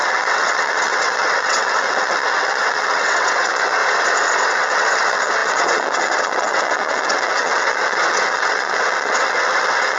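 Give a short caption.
Kubota tractor running with its rear rotary tiller, converted to cut along a levee, churning through soil.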